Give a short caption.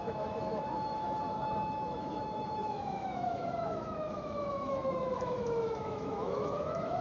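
A siren wailing slowly.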